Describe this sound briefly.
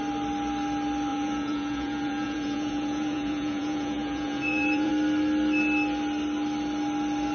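Window-cleaning robot running on a tiled wall, its suction fan motor droning steadily with a constant hum, swelling and dipping slightly in loudness as it moves.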